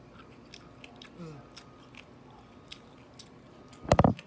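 A person chewing a mouthful of rice and fried pork ribs, with faint small wet clicks of the mouth. About four seconds in, a sudden loud thump.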